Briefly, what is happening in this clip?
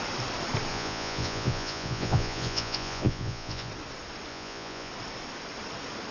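Turbulent river water rushing around a rowed raft.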